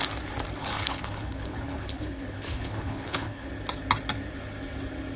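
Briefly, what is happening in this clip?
A scoop digging into dry tofu cat litter pellets: the pellets click and rattle against it.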